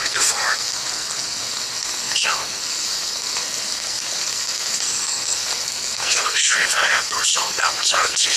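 A man whispering in short bursts, a few words near the start, one at about two and a half seconds and a longer run in the second half, over a steady high hiss.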